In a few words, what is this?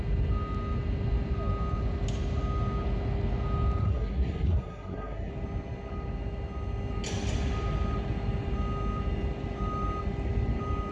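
warning beeper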